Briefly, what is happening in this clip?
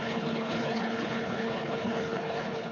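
Steady hum with several held tones over a rumble inside a passenger railcar as the train rolls slowly along the tracks.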